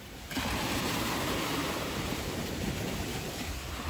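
Sea surf washing on a beach, getting suddenly louder about half a second in as a wave breaks and rushes up. Wind rumbles on the microphone underneath.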